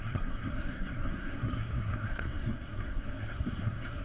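Dragon boat paddles dipping and pulling through the water in a steady rhythm, with water splashing along the hull. A single sharp knock comes about halfway through.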